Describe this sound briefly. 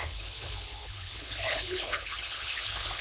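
Wooden spoon scraping and knocking against a nonstick pan as a tomato-onion curry masala sizzles.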